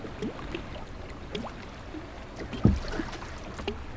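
Small waves lapping against the hull of a bass boat, with scattered light ticks and a single low thump about three seconds in.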